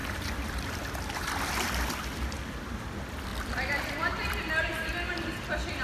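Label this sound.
swimmer splashing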